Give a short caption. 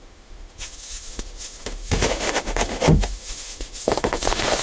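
Hands crushing and snapping dried baking-soda blocks moulded in soap cases.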